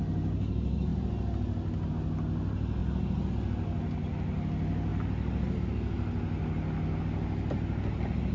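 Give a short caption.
Vehicle engine running steadily, a low drone with a slight regular pulse, while a tow truck's winch cable drags a minivan up a slope.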